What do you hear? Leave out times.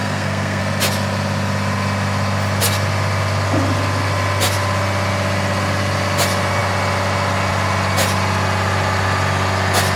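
Volvo A35 articulated dump truck with its diesel engine running.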